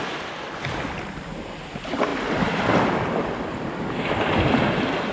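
Small waves breaking and washing up over a stony shore, the wash swelling and falling back three times.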